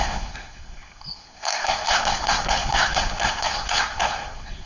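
A few sharp clicks from the computer mouse and keyboard, a pause of about a second, then a quick run of about a dozen clicks at roughly five a second, over a low steady hum.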